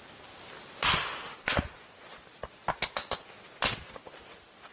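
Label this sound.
knocks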